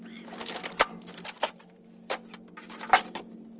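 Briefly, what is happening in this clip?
Rusted sheet-metal body panels of a 1965 VW Beetle being pulled and broken off by hand: irregular crackling, crunching and scraping, with scattered clicks from flakes of rust falling.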